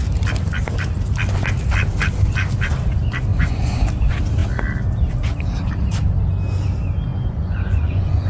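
Mallard duck quacking, a quick run of short quacks about one and a half seconds in and a few scattered quacks after, over a steady low rumble.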